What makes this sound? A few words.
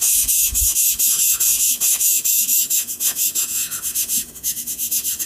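marker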